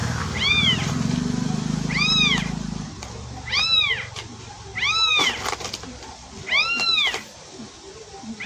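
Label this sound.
kitten mews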